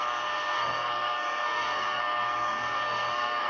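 Electric heat gun running with a steady hum, its fan blowing hot air to soften the adhesive under a smartphone screen so it can be pried off.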